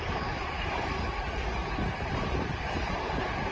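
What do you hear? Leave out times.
Intermodal container wagons of a freight train passing at speed: a steady, loud rumble and clatter of wheels on the rails.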